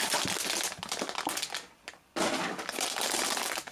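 Foil blind-bag wrapper crinkling as it is handled and pulled open, in two stretches with a brief pause about two seconds in.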